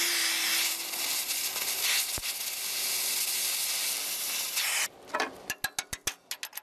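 Oxy-acetylene cutting torch hissing steadily as it cuts through a steel bracket, stopping abruptly about four and a half seconds in. A quick run of sharp clicks and knocks follows.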